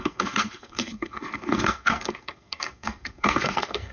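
Rustling, scraping and light knocks of a paperboard headphone retail box being opened and handled, with a couple of sharper knocks partway through.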